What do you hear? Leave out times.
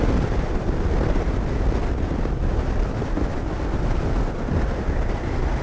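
Motorcycle in motion, heard from the pillion: a steady rush of wind over the microphone with the engine running underneath.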